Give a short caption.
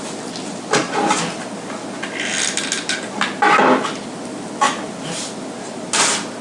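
Hands handling craft materials at a table.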